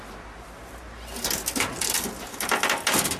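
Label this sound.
truck bed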